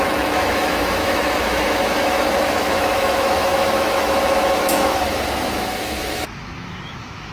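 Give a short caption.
Large LZMT engine lathe running with a big steel tube turning in its chuck: a steady whine of several held tones over machine noise.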